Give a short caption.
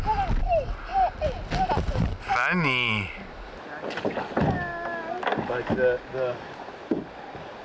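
Small children's voices.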